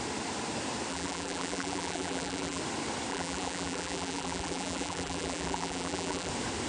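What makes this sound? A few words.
waterfall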